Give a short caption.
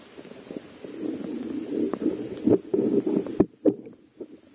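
Underwater sound picked up by a camera in a waterproof housing on a riverbed: a low, muffled rumble of moving water with scattered clicks and knocks.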